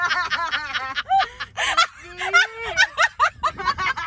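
A young woman laughing hard in quick, high-pitched bursts, several a second.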